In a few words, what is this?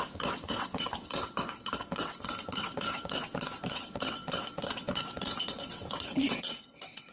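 spoon and glass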